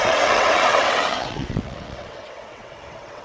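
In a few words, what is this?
train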